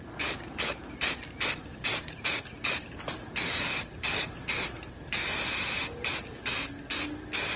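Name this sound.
spray paint can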